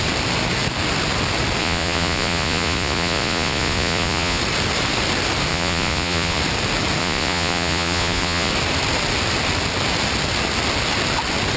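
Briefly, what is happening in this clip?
Steady rushing wind noise from the airflow over a wing-mounted camera on a Cessna 162 Skycatcher in flight, unbroken as the plane comes down to the runway.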